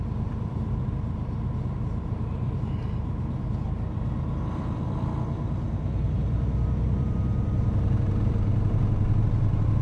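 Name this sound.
truck cab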